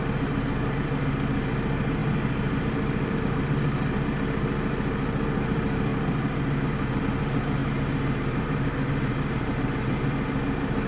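Tractor diesel engine running steadily, a loud, even drone with no change in speed.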